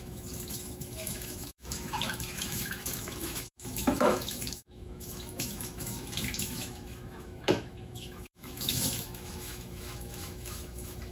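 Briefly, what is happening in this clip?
Tap water running into a stainless steel kitchen sink during washing up, with a few sharp knocks of things set against the metal.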